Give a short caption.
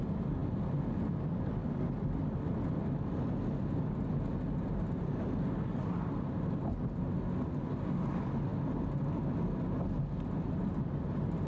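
Steady road and engine noise of a car driving along a paved road, heard from inside the cabin.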